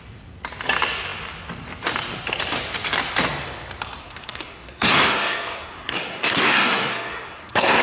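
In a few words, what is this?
clattering objects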